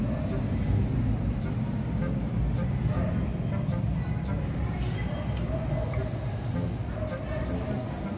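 Steady low rumble of road traffic and station ambience, with faint voices of people around.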